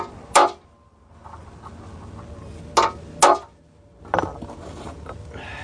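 Sharp metal clinks and knocks from metal parts or hardware being handled: two quick strikes near the start, two more about three seconds in, and a single one a second later, with faint clattering between.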